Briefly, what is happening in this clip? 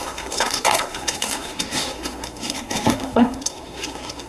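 Crisp freeze-dried mango slices being picked off a metal sheet pan and dropped into a glass mason jar.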